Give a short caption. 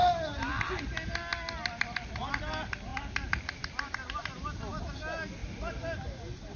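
Men's voices calling out and chatting across an open training pitch.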